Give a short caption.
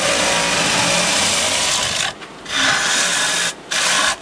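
A turning tool cutting the inside of a green (wet) butternut square bowl spinning on a wood lathe.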